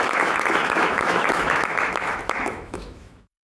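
Audience applauding, a dense patter of many hands clapping that fades out about two and a half seconds in.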